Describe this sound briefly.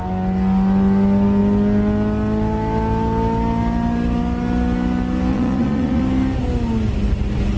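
A Honda Civic Type R's four-cylinder engine, heard from inside the cabin, running loud under acceleration.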